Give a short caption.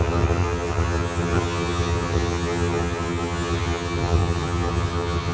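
Diesel engines of several Caterpillar hydraulic excavators running steadily while digging wet mud, with a few sharp knocks scattered through.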